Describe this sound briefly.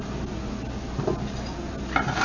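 Plastic spatula scraping through chicken pie in a cast iron skillet and onto a plate.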